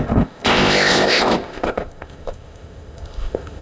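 Cordless power driver with a socket running in a loud burst about half a second in, backing out one of the 13 mm bolts that hold the tailgate's spare-tire bracket, followed by shorter, choppier runs and rattles.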